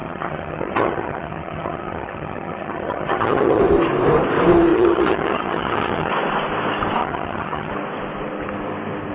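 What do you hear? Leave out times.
Hydraulic excavator's diesel engine working under load as its bucket tears into a fire-gutted building, with a few sharp crashes of breaking and falling debris.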